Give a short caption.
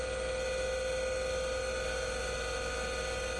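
IBM WDA-L42 40MB single-platter hard drive seeking rapidly under a random-seek test: a dense chatter of head movements over the steady hum of its 3,600 rpm spindle.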